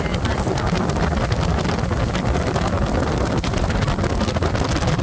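Wind rumbling and buffeting on the microphone aboard a motorboat under way, over the steady run of its engine and water rushing past the hull.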